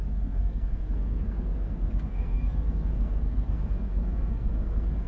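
Off-road 4x4 driving slowly over a rough dirt track: a steady low engine and road rumble, with a few faint short squeaks.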